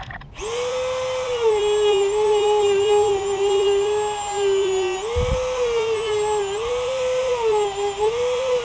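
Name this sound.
rotary tool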